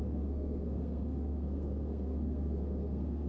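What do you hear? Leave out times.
Steady, low drone of an Airbus A320-216 in flight, heard inside the cabin: its CFM56 jet engines and the rush of air over the fuselage, with a faint steady hum on top.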